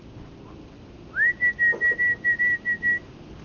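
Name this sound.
whistle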